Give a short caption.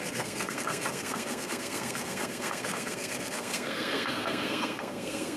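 Polishing rubbed back and forth over the bare die-cast zinc body of a toy car: a steady, rapid rubbing that turns lighter and higher.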